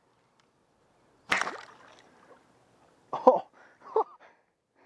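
A compound bowfishing bow is shot at a fish about one and a half seconds in: one sudden loud snap that fades quickly. Two short, louder sounds follow a couple of seconds later.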